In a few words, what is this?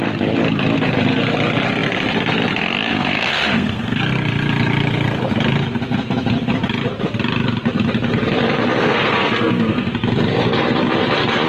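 motorcycle engine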